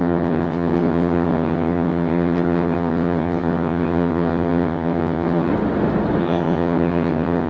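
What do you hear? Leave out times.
Steady engine and tyre drone inside a car's cabin while it cruises along a highway, with a low hum that holds one pitch.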